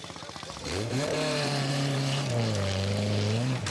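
A classic motorcycle engine beats faintly and evenly for about a second, then the 1700cc engine of a Troll T6E trials special comes in loud, revving hard up a loose climb, its pitch holding, falling, then dipping sharply and rising again near the end.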